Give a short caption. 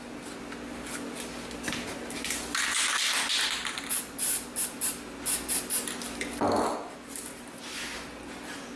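Paper and a stencil frame being handled on a wooden worktable: rustling, scraping and many short clicks, over a faint steady hum.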